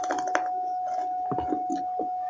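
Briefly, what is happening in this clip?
Baked clay saucer being chewed in the mouth: scattered crisp crunches at an uneven pace.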